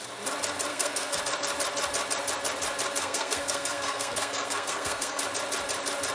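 Singer computerized sewing machine starting with a click and coming up to a steady speed about half a second in, its needle stitching fast and evenly through layered quilted fabric while sewing gathering stitches.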